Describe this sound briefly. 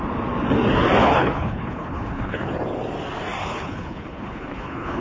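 Road traffic: cars passing close by one after another, about eight pass-bys, each a rise and fall of tyre and engine noise over a steady traffic hum.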